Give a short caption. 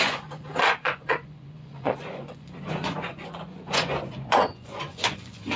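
Irregular knocks, clunks and short scraping sounds as a person handles gear at the back of an enclosed cargo trailer, echoing off its walls.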